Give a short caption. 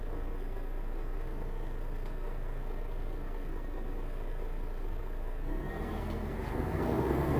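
Mercedes-Benz Citaro city bus idling with a steady low engine hum.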